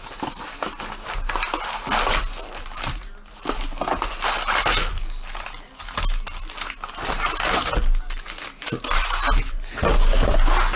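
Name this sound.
card pack wrapper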